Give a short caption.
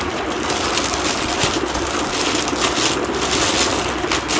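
Plastic mailer and clear poly wrapping crinkling and rustling in irregular bursts as hands open it and slide a backpack out.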